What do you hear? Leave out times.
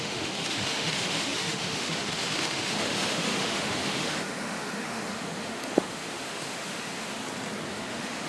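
Heavy rain pelting a car's roof and windshield, heard from inside the cabin, over the hiss of the car moving on the flooded road.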